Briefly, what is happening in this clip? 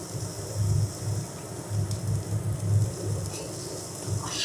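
Chopped onion and capsicum sizzling in hot oil in a frying pan.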